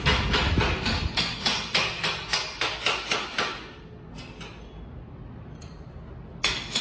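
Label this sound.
hammer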